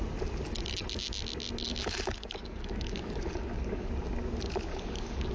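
Wind buffeting the microphone of a cyclist riding in traffic: a steady low rumble, with a run of sharp crackles from about a half to two seconds in.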